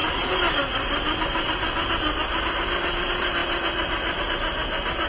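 Traxxas TRX-4 1/10 scale RC crawler's electric motor and gear train whining as it crawls slowly through a shallow creek. The pitch wavers with throttle, dipping about half a second in and then climbing back, over the steady wash of the flowing creek.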